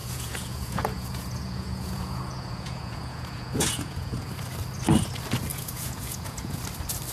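Mule foal's hooves thudding on dirt and straw as she runs and bucks: a few scattered thuds, the loudest about five seconds in, over a steady low hum.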